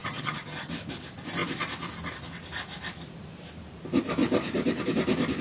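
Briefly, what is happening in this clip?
Coloured pencil shading on paper in quick back-and-forth strokes: a soft, rapid scratching that comes in spells with short pauses between them.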